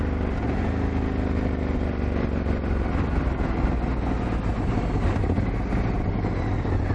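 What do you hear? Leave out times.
Ducati Scrambler 1100's air-cooled L-twin engine slowing from highway speed in sixth gear.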